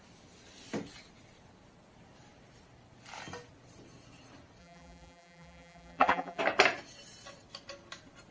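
Hard monitor stand parts, the arm and the base, handled and knocked together, with a quick cluster of sharp clacks about six to six and a half seconds in, then a few small ticks as the thumbscrew under the base is turned.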